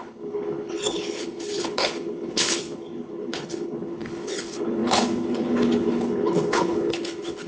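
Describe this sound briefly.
Small cordless drill driving screws into a steel frame in several short bursts, with clinks of screws and metal parts being handled between them.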